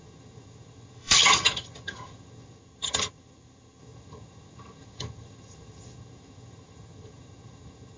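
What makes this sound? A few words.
plastic snapping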